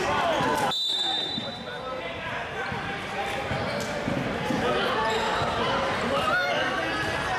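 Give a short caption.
Basketball game sound in an echoing gymnasium: a basketball bouncing on the hardwood court, short high squeaks, and unclear shouts and chatter from players and spectators.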